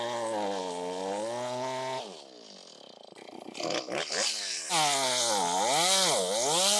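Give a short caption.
Chainsaw cutting through a large tree trunk during felling.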